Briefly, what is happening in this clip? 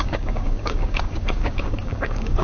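Close-miked eating sounds of a person biting and chewing noodles: a steady run of small wet mouth clicks.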